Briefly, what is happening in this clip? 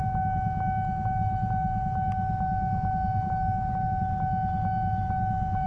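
Level-crossing warning alarm sounding one unbroken high tone, over the low rumble of motorcycles, cars and buses idling at the lowered barriers.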